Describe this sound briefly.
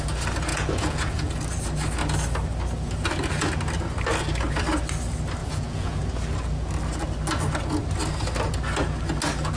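Irregular small clicks and rattles of SATA power cables and plastic clips being handled and pulled free inside an open desktop computer case, over a steady low hum.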